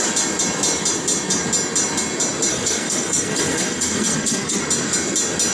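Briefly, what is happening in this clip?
Empty wind-turbine flatcars of a freight train rolling through a grade crossing: steady wheel-on-rail noise with rhythmic clacking as each truck crosses the joints, and a crossing bell ringing quickly and steadily.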